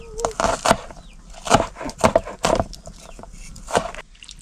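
Sharp chopping strikes of a blade into wood, about six irregular blows in under five seconds.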